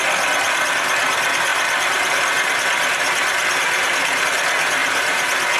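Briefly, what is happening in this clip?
Small metal lathe running steadily.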